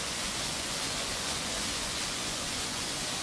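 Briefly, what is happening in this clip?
Waterfall cascading over rock ledges, a steady loud rush of white water.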